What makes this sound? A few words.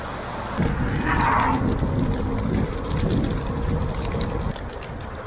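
electric scooter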